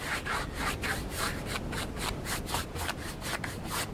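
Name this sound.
paintbrush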